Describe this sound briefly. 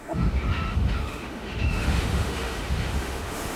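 Killer whale calls: a string of rising and falling whistles and honking calls.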